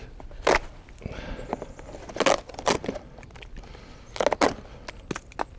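Blade of a Demko Shark Cub folding knife cutting and scraping into wet, frozen birch bark: a string of short, sharp crunching scrapes and cracks, the loudest about a second in, with more around two and a half to three seconds and a close pair near four and a half seconds.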